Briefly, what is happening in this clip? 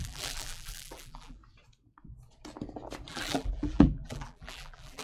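Plastic shrink wrap being slit, torn and crinkled off a sealed trading card box, in irregular bursts of tearing and rustling.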